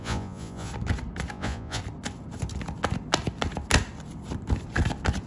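A deck of oracle cards being shuffled by hand: a continuous, irregular run of sharp card clicks and flutters, with louder snaps now and then.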